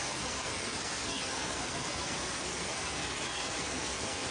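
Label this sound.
ambient noise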